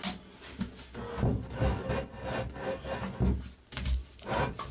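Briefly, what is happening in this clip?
Ceramic macerator toilet pan being pushed and shuffled toward the wall across a wooden floor.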